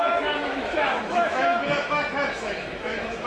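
Voices calling out and talking over one another, without a break.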